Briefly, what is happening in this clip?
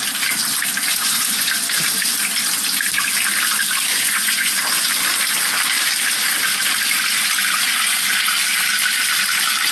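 Dorado fish pieces deep-frying in hot oil in a pan: a steady sizzle of bubbling oil.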